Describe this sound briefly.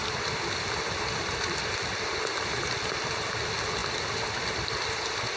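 Steady background noise, even and unbroken, with a few faint clicks.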